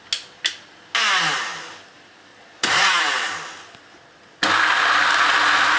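Electric blender grinder pulsed three times, grinding fried onions, yogurt, almonds and cumin into a paste. The first two runs are short and wind down with a falling pitch as the motor spins down; the third runs longer and steady. Two light clicks come just before the first run.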